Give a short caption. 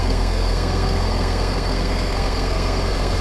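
MAN Lion's City city bus engine heard from inside the bus, running steadily.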